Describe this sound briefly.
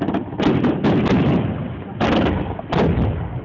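Fireworks exploding.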